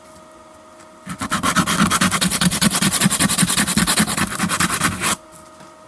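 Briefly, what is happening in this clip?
A small carved pine lure piece is rubbed on a sheet of coarse 80-grit sandpaper laid flat.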